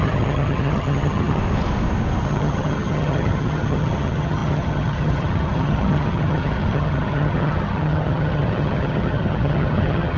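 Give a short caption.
A motorbike riding along at speed: wind rushing over the camera microphone, with the bike's engine and tyre noise underneath.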